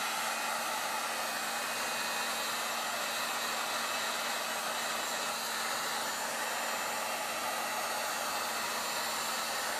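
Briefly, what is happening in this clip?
Heat gun blowing steadily, a rush of hot air over a low, even motor hum, warming a phone's screen to soften its adhesive before the glass is pried off.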